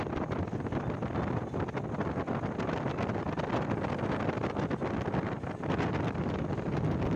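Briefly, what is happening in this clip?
Speedboat under way at speed: its engine running steadily under heavy wind buffeting on the microphone and the rush of water along the hull.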